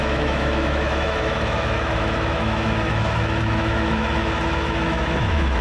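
Trencher engine running steadily, with a dense mechanical din over it; near the end the engine's pitch drops sharply.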